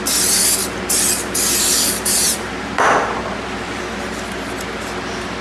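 Aerosol CA glue activator sprayed in about four short hisses over two seconds, misting the blue tape for a tape-and-superglue hold on the CNC bed. About two and a half seconds in there is a single sharp knock, the loudest sound.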